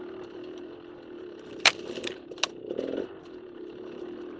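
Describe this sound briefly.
KTM dirt bike engine running under changing throttle, its pitch rising and falling as it revs up and drops back.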